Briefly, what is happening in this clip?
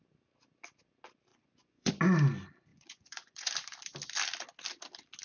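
Upper Deck hockey card pack wrapper being torn open and crinkled by hand.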